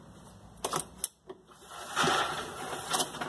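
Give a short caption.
Scattered metallic clicks and knocks of a hand tool and parts as a pulley is fitted onto the shaft of a Brastemp washing machine's brake mechanism and fastened.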